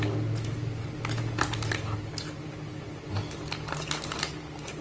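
Close-up eating sounds: wet chewing with small mouth clicks, and the crinkle of the food box and its contents as food is picked out by hand. A low hum runs under it for about the first two seconds.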